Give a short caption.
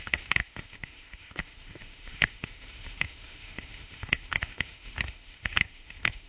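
Dog sled running along a snowy trail: irregular clicks, knocks and creaks from the sled's frame over a steady hiss of the runners on snow.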